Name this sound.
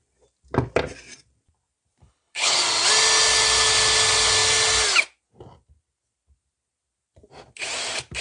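power drill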